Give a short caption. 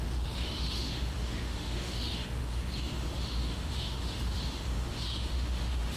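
Small birds chirping over and over, short high chirps with a few quick down-slurred notes, over a steady low rumble.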